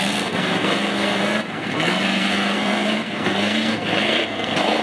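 Off-road pickup truck's engine revving under throttle, its pitch climbing, holding and dropping several times.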